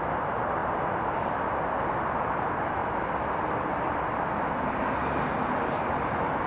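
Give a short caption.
Distant jet engine noise from a Boeing 737-800's CFM56-7B turbofans on final approach: a steady, even rush with no distinct events.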